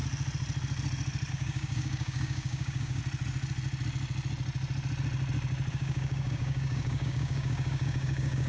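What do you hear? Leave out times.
Ignition key turned on a Ducati 1199 Panigale R with a click.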